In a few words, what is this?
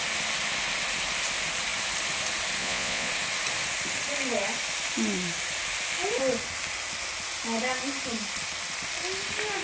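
frying food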